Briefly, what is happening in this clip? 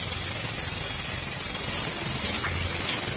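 Katydid (long-horned grasshopper) stridulating, rubbing its wings together: a thin, steady, high-pitched hiss, turned up in loudness.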